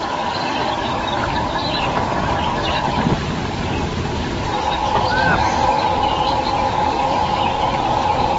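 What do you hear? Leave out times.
Marsh ambience.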